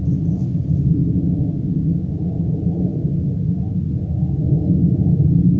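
Steady low rumble of wind buffeting the microphone, with a short faint bird call at the very end.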